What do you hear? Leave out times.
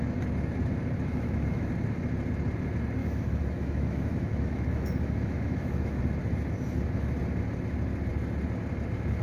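River passenger boat's engine running steadily under way: a constant low drone with a faint, even whine above it.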